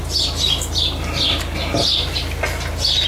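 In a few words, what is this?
birds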